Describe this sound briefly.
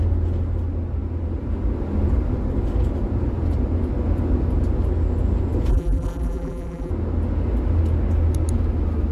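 Daihatsu Gran Max running on the road, heard from inside the cab: a steady low engine and road rumble that swells slightly.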